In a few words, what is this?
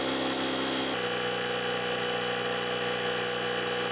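air compressor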